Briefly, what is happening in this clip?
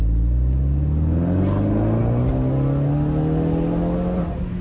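Ford Focus ST engine accelerating, heard inside the cabin.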